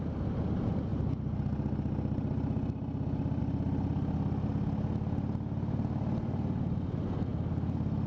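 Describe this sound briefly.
Harley-Davidson V-twin motorcycle engine running under way, its note rising and falling with the throttle.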